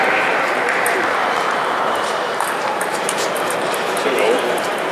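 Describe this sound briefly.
Hall full of crowd chatter from many voices.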